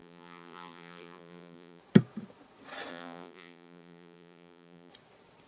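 Card stock rustling and rubbing on a cutting mat as glued paper panels are handled and pressed into place, with one sharp knock about two seconds in as the plastic glue bottle is set down on the mat.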